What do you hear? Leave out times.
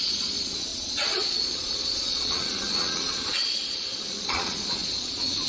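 QTJ4-25D concrete block making machine running.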